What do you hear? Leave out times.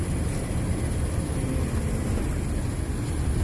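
Gree inverter air conditioner unit running with a steady low hum.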